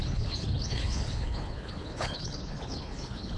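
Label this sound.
birds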